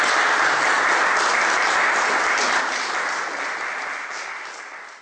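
Audience applauding, steady at first, then dying away over the last couple of seconds and cut off abruptly.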